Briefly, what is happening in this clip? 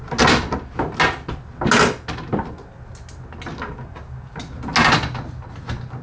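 Patio umbrella crank handle being twisted back and forth and pulled out of its opening in the pole: several short, loud metal scrapes and rattles.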